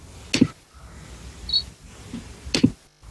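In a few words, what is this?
clicks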